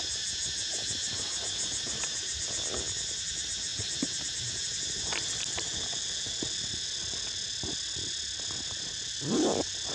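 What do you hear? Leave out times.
Cicadas droning steadily in a dense chorus, a high, even buzz with a fast pulsing in its highest part.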